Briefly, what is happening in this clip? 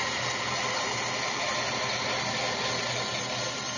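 Band saw running steadily, cutting a plastic vacuum attachment into a new dust chute: an even whir with hiss and a faint hum that doesn't change.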